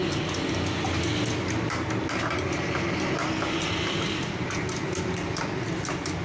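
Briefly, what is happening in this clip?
Wire whisk beating egg and sugar in a bowl, its tines clicking quickly and unevenly against the sides.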